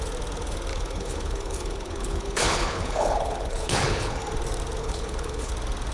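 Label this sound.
whoosh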